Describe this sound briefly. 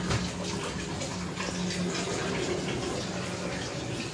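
Persian cat eating boiled fish from a steel bowl: quick wet chewing and smacking clicks, over a steady low hum.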